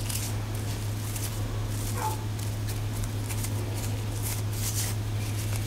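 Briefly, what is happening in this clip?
Steady low electrical hum, with faint rustling and light taps as hands handle a small ribbon bow.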